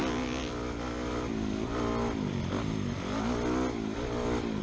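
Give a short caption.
Honda motocross bike's engine revving hard and backing off again and again as it laps the track, the pitch climbing and falling with the throttle.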